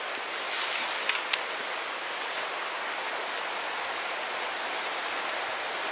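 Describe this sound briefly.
Steady rushing of running water from a nearby stream.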